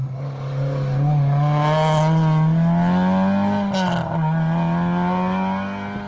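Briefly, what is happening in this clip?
Historic rally cars at full throttle on a stage.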